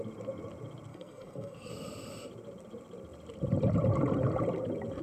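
Scuba diver breathing through a regulator, heard underwater: a short hiss of inhalation about two seconds in, then a longer, louder bubbling rush of exhaled air near the end.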